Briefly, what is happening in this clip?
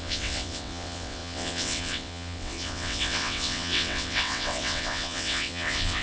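Rain dripping and rainwater trickling in uneven spells.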